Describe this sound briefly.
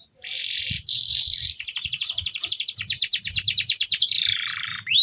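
Young domestic canary singing in three long phrases built of fast rolling trills of rapidly repeated notes, each phrase ending in a few quick downward-sweeping notes.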